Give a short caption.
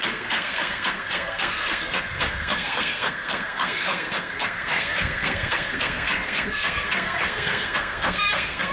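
BR Ivatt Class 2MT steam tank locomotive approaching, with a fast, steady beat throughout.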